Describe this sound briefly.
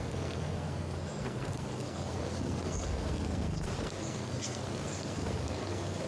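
Great spotted woodpecker pecking at a dead branch: a few scattered sharp taps on the wood.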